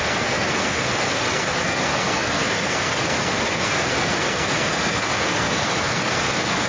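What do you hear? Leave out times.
Steady rush of the Lolaia waterfall on the Sibișel river, two streams of water pouring over rock into a pool.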